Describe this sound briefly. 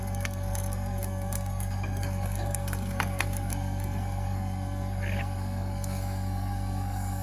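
Sany SY35U mini excavator's diesel engine running steadily under hydraulic load, with a steady higher tone over the engine note, as the bucket tears an overgrown pine shrub out by the roots.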